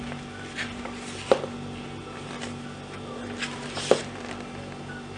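Pages of a paper recipe booklet being turned by hand: a few faint rustles with two crisper page snaps, about a second in and about three and a half seconds in, over a steady low hum of room tone.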